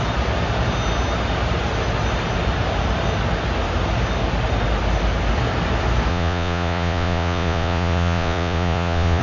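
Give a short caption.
Steady low rumble and hiss of a large factory hall's background noise.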